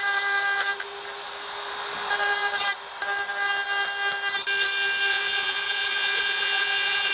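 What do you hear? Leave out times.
Handheld Dremel-style rotary tool running at steady high speed, its small bit grinding against the rusted steel cleat plate on an old leather shoe sole. A constant high-pitched whine that dips briefly a couple of times as the bit is pressed or lifted.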